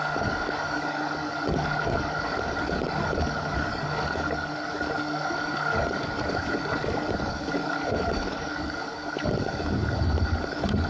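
River water splashing and slapping against a camera held at water level, with wind on the microphone and a steady faint hum underneath. The splashes come irregularly and bunch up louder near the end.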